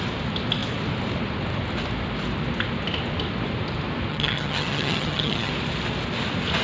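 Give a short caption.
Tap water running steadily and splashing into a sink.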